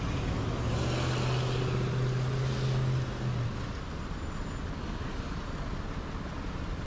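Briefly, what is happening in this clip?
City street traffic heard from a moving car: a steady low road rumble.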